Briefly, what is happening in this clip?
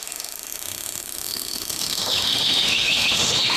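Dusk outdoor ambience.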